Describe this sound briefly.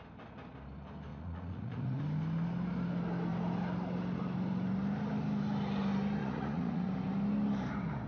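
A car engine.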